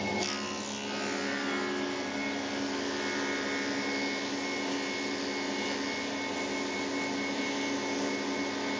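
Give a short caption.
Charnwood planer-thicknesser running steadily with its drum dust extractor while a birch plywood offcut is fed through it for thicknessing.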